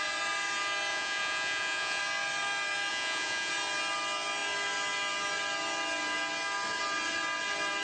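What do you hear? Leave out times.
Several horns sounding together in one loud, steady, held chord, with no breaks, saluting the jack-up rig as it slides down the launchway into the water.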